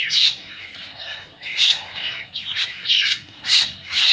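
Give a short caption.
A flock of mynas feeding together, giving a dense, continuous chatter of many overlapping harsh squawks and calls.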